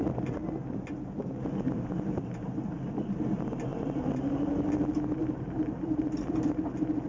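1969 Plymouth Road Runner's 440 V8, with a Magnum cam and an Edelbrock 750 carburettor, running while the car drives, heard from inside the cabin. The engine note dips and then climbs again around the middle.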